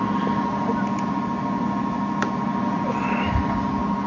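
A steady test tone, a single unwavering pitch, is fed into the CB radio for checking its transmitted signal, with a faint low hum beneath it. A single sharp click comes about halfway through.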